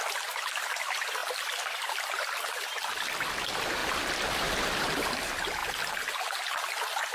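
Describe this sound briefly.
Waterfall water pouring and splashing down a rock face.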